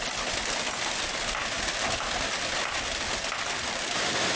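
Light rain falling steadily, with scattered crunches and sharp clicks of footsteps on dry leaves.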